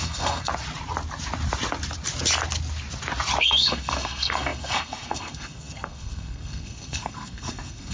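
Two young dogs play-wrestling in snow: paws scuffling and thudding, with two short high rising yelps a little before the middle.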